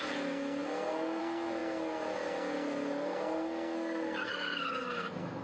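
A 2006 Pontiac GTO's 6.0-litre LS2 V8, fitted with headers, held at high revs through a burnout, its exhaust note wavering up and down as the rear tyres spin and squeal. The revs drop away near the end.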